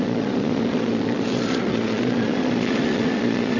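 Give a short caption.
A steady mechanical hum: a motor running at constant speed, with an unchanging pitch.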